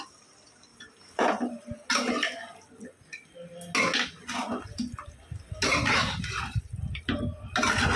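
Metal spoon scraping and clinking against a metal pan as raw chicken pieces and sliced onions are stirred, in irregular strokes. A low rumble joins about halfway through.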